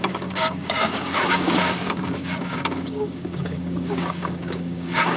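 Handling noise from hands and tools working around the belt tensioner: scattered light clicks, scrapes and rubbing, with a sharper knock near the end, over a faint steady hum.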